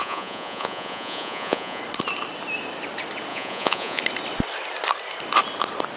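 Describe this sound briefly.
Outdoor ambience under a tree canopy.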